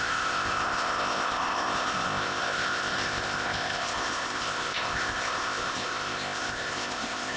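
A small lathe's motor running steadily, a constant hum with a whine on top.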